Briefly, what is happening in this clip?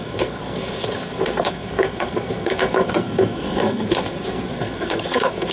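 Irregular clicks, taps and small scrapes of a screwdriver and fingers working at the back panel of a mid-1950s Admiral 5R37 table radio to get it off.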